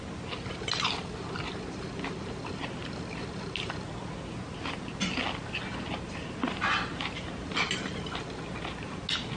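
Close-up chewing of a crunchy chopped salad, irregular crunches and mouth sounds with a few sharp clicks, the loudest near the end.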